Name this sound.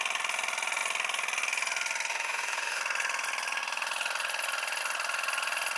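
motorcycle engine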